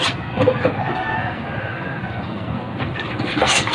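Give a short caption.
Hand balloon pump pushing air into a small latex balloon in short hissing strokes.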